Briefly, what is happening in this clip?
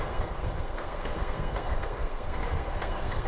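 R32 subway car running on an elevated steel structure: a steady rumble of wheels on rail.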